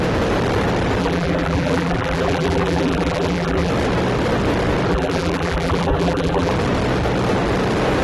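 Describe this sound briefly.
Motorcycle engine running at cruising speed under heavy wind rush on an onboard microphone. The engine note steps up and down slightly a few times.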